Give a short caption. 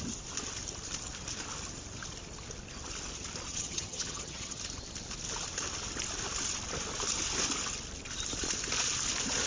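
Wild boars wallowing and rolling in a muddy puddle: wet sloshing and rustling in the leaf litter, with scattered short clicks.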